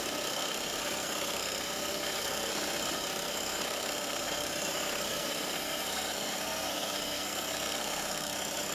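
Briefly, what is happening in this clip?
1993 Craftsman 30-gallon, 5 HP, 240 V oil-lubricated air compressor running steadily while pumping up its tank.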